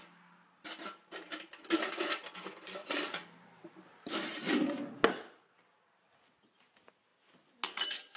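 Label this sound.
cutlery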